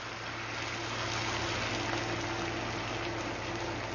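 Egg omelet frying in a pan, a steady sizzling hiss.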